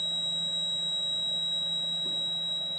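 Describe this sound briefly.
Piezo buzzer of a homemade ESP8266 (NodeMCU) door alarm sounding one steady, high-pitched tone: the alarm has been triggered because the door was opened, separating the magnetic reed door sensor, while alarm mode was on.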